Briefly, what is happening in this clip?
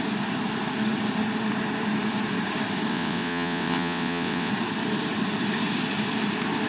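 Claas Jaguar 970 self-propelled forage harvester chopping maize, with a Fendt 720 Vario tractor and silage trailer running alongside.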